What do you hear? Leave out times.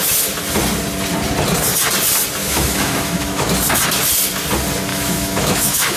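Rotary premade-pouch packaging machine running.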